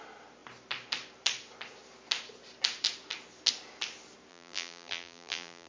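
Chalk tapping on a blackboard while writing: a run of sharp, irregular clicks, about three a second, beginning under a second in.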